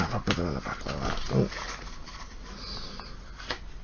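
A man's low, murmured voice with faint clicks and rustles of playing cards being handled.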